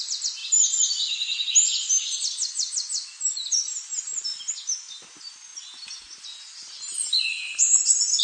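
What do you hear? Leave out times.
Small songbirds singing.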